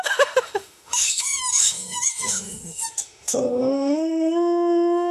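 A dog with a squeaky toy in its mouth howls one long, steady note from about halfway through, its pitch starting to drop near the end. Before the howl come a few short gliding bleats from goats and a quick run of high squeaks.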